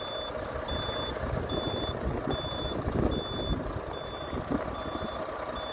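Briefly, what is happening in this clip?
Iveco Trakker 410 hook-lift truck running with its diesel engine on while the hydraulic hook arm is worked, a high warning beeper pulsing evenly throughout.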